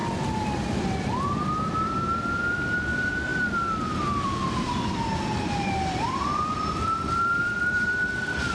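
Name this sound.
siren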